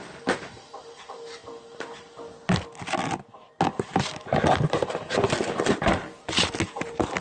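Handling noise around a phone lying on a table: a sharp thump about two and a half seconds in, then a run of irregular knocks and rustles as things are moved about and the phone is picked up near the end.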